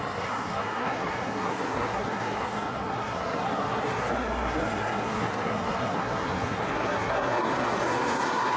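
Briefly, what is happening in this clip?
An Oshkosh military tanker truck's diesel engine runs loud as the truck pulls away, its pitch shifting in steps.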